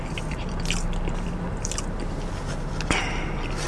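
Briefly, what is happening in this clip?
Close-miked mouth sounds of a man eating sauced fried chicken wings.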